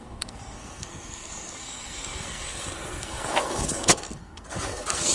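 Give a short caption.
Subotech BG1518 Tornado 1/12 RC truck running over asphalt: its brushed electric motor and hard rubber tyres make a steady low rumble with a faint high whine.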